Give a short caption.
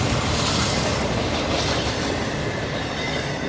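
Intermodal freight train's cars rolling past close by, their wheels clicking rhythmically over the rail joints over a steady rumble, louder in stretches as trucks pass.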